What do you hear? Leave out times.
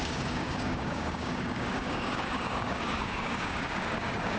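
Rear-loading garbage truck's engine running as it drives past along with other street traffic.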